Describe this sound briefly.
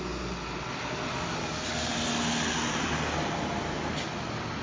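Dubbed recording of real road traffic: lorry engines running, with vehicles passing now and then and a few short sharp hisses.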